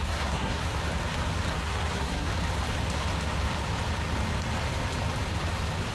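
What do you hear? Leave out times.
Heavy semi truck's diesel engine running steadily at low speed under a constant hiss as it slowly tows a multi-axle lowboy trailer.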